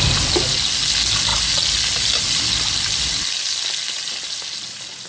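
Fried rice sizzling in a large pan, with a few light ticks, gradually fading out to near silence.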